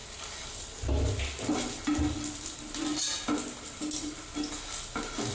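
Metal spatula and tongs knocking and scraping against a nonstick frying pan as slices of bread are pushed and turned, a dozen or so short clicks with a heavier thump about half a second in. Ghee sizzles faintly under the bread.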